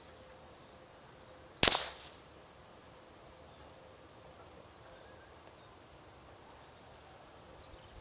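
A single shot from a suppressed .22 rimfire rifle firing subsonic rounds, heard from about 60 yards: one sharp crack about one and a half seconds in that dies away within half a second.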